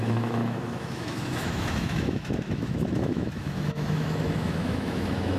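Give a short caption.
Scania R500 V8 diesel truck engine running as the tractor and livestock trailer drive across a lot.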